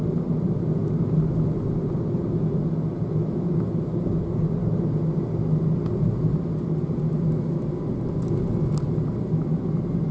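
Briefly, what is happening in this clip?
Steady low rumble of road and engine noise inside a moving car's cabin.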